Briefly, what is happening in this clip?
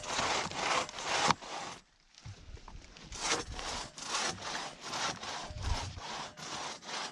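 Crosscut saw bucking through a large downed log, with steady back-and-forth strokes of steel teeth rasping through the wood.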